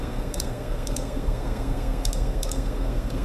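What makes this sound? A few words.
clicks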